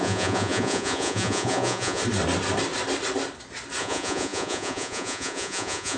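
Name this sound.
sandpaper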